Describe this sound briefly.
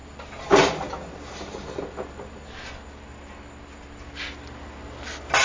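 Scattered knocks and clunks of things being handled.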